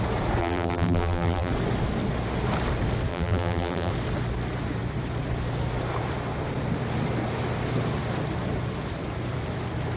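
Sea washing against a rocky shore, with wind buffeting the microphone and a steady low hum underneath.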